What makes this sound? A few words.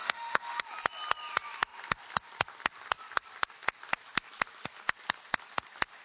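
applause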